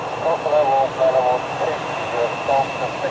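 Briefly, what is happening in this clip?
Turbofan engines of a Fuji Dream Airlines Embraer regional jet whining steadily at taxi power.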